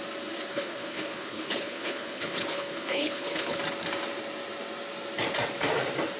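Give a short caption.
Puréed tomatoes sizzling in hot oil and fried onion masala in a steel pot as they are scraped in from a plastic food-processor bowl and stirred with a spatula. Under the steady sizzle is a steady hum, with a few scrapes and knocks of the spatula against the bowl and pot.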